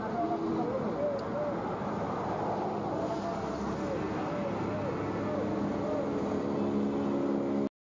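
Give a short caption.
A bus's diesel engine running steadily, under the indistinct talk of people standing nearby.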